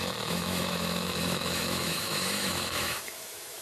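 A person drawing a long, deep inhalation through a constricted throat, the low snoring sound of the pranayama inhale in Bhramari. It holds steady and stops about three seconds in as the breath is retained. A short click comes just before the end.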